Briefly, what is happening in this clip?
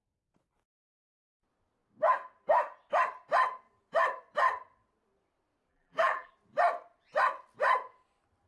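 Dog barking: short, sharp single barks and groups of two or three.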